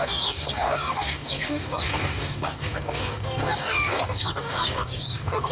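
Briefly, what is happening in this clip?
A flock of chickens clucking continuously while feeding, many short calls overlapping one another.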